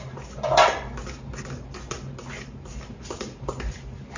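Fork beating wet cake batter in a metal mixing bowl: quick, even scraping ticks of the tines against the bowl, about four a second, with one louder scrape about a second in.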